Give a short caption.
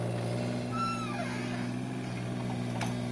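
Mini excavator's diesel engine running steadily while it digs.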